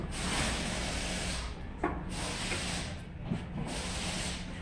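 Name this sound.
air tool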